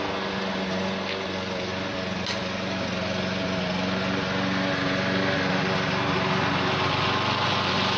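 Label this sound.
hammering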